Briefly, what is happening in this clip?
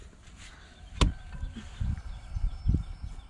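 Long-handled metal-bladed digging tool chopping into a rotten coconut-palm stump.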